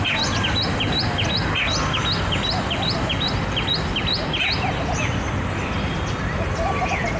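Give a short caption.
Small birds calling over a low, steady background rumble.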